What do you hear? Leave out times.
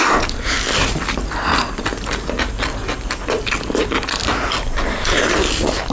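Close-up chewing, biting and smacking of two people eating chow mein noodles with their mouths straight from the plates, a busy run of short wet clicks and crunches.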